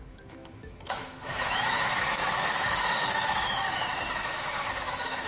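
Electric jackhammer's motor switched on after a carbon-brush terminal repair: a click, then the motor whines up to speed and slowly winds down, with a second click about a second after start-up. The motor running shows the repair has restored power.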